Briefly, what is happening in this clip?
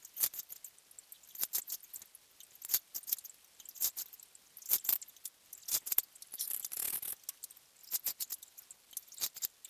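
Strands of fine 2.5 mm chair cane being threaded and pulled through a woven cane seat: faint, irregular scratchy rustles and light clicks as the cane slides against the weave.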